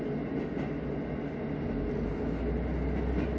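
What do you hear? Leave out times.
KiHa 54 diesel railcar running along the line, heard from inside its cab: a steady rumble of wheels on the rails under a low engine drone.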